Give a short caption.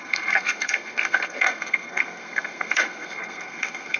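Scattered small clicks and taps of hand-turned screws and a plastic RGB light strip being worked loose from an acrylic GPU water block.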